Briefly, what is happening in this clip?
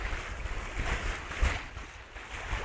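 Wind buffeting the microphone aboard a sailboat under sail, over the wash of small waves.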